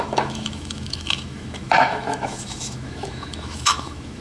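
Plastic syringe being worked in a plastic beaker of thick gel mixture as it is drawn up: scattered clicks and knocks of plastic on plastic, with sharp ones at the start, about two seconds in and near the end.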